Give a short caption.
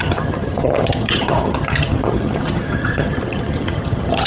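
Close-miked eating of rice with fish curry and brinjal fry: scattered wet chewing and mouth clicks.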